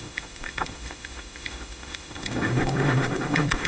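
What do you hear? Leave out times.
Underwater sound from a submerged camera.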